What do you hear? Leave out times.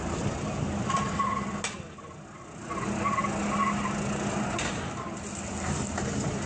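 Runaway utility golf cart circling on its own with its steering turned and accelerator stuck: its motor runs steadily with a low hum, and repeated short squeals come from it as it turns on the pavement.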